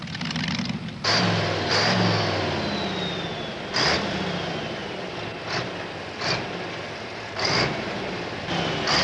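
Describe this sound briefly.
Supercharged V8 engine of a modified pulling tractor idling.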